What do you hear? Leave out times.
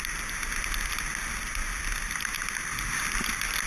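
Mountain bike riding fast down a rough dirt and gravel trail, picked up by a camera riding on the bike or rider: a steady rush of tyre and wind noise with a low rumble, broken by many sharp clicks and knocks as the bike rattles over the ground.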